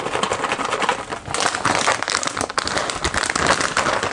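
Plastic shredded-cheese bag crinkling as it is shaken and squeezed over the pot: a dense, irregular run of crackles.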